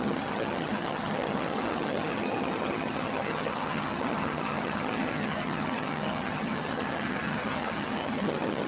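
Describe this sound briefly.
Steady outdoor background hiss with no clear pitch or rhythm.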